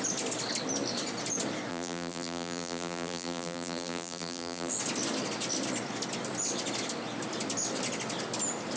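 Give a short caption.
Hummingbirds at a feeder.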